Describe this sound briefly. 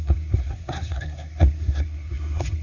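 Small plastic LEGO pieces clicking and scraping faintly as they are handled and fitted onto a plate, with a few sharper clicks, over a steady low hum.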